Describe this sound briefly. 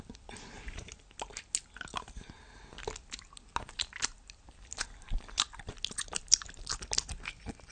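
Close-miked wet mouth sounds of licking and sucking on a hard candy cane: irregular lip smacks and sticky clicks, with no steady rhythm.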